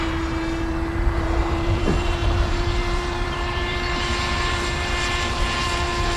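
Radio-controlled model jet formation flying overhead: its motor gives a steady whine with overtones, and a rushing hiss swells from about three seconds in as it passes. Low wind rumble sits underneath.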